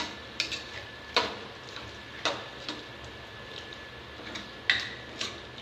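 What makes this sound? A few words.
spatula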